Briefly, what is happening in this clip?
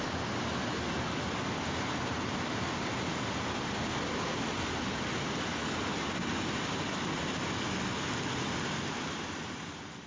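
Steady outdoor noise, a mix of hiss and low rumble, with a few brief knocks from handling the camera.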